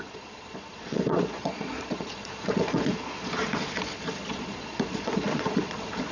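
Small hand tool clicking and scraping against the metal case of a circuit breaker while working out its drilled rivets, with one sharper click about a second in and lighter scattered clicks after.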